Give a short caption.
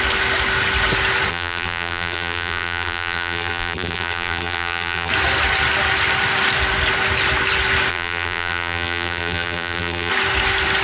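Steady running water splashing onto the ground during a dog's soapy bath.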